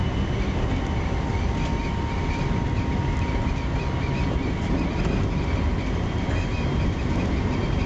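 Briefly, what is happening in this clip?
Keikyu New 1000 series electric train with a Mitsubishi IGBT-VVVF inverter, running at speed: a steady, loud rumble of wheels on rail with clickety-clack.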